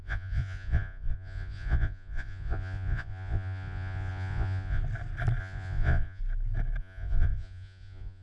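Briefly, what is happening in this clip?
Skis hissing and carving through powder snow over a steady low rumble of wind on a GoPro Hero3's microphone, with scattered knocks and clicks throughout.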